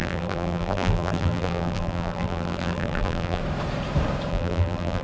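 Fishing boat's motor running with a steady low drone, with a single knock about half a second in.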